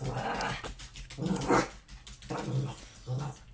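A dog growling in short, low grumbles, about four in a row.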